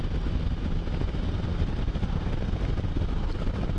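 Can-Am Spyder three-wheeled motorcycle cruising at steady speed, heard from the rider's seat: a constant low drone of engine and road with wind rushing over the microphone.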